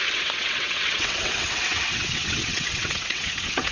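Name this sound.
frying meat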